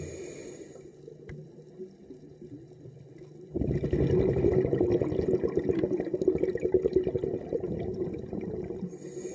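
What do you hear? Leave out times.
Scuba diver breathing underwater through a regulator: a short hiss on each inhale.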